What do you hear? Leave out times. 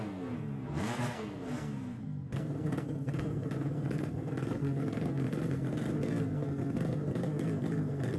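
200 cc drag-racing motorcycle engines revving in short blips.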